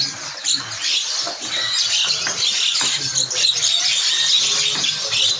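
Dense chatter of many caged birds, overlapping high-pitched chirps and squawks with no single call standing out.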